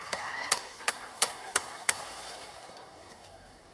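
Six sharp knocks on hard plastic, evenly spaced about three a second, dying away after about two seconds. Typical of a bottle of supercooled water being tapped to give it the shock that sets off freezing.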